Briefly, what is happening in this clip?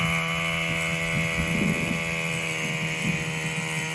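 Gas-powered ice auger engine revving up and running at a steady high speed while drilling into lake ice.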